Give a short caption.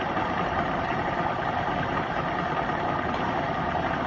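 Small home-built gamma-type Stirling engine running steadily: the moving pistons, connecting rods and brass flywheel make a continuous mechanical running sound.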